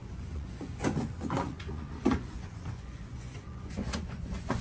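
Shift and throttle cables being pulled down through the hole in a plastic helm console: a few short scrapes and knocks of cable against plastic, over a steady low hum.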